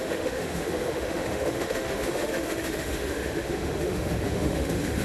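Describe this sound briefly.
Freight cars of a Norfolk Southern mixed freight train rolling past: the steady, continuous noise of steel wheels running on the rails.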